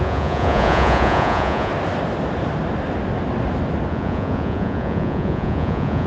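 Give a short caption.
Motorway traffic: a steady wash of tyre and engine noise.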